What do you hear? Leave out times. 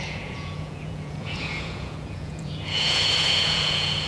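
A woman breathing slowly and audibly into a close microphone while holding a stretch.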